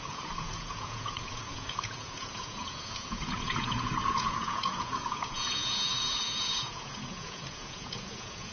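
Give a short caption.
Scuba regulator breathing heard underwater.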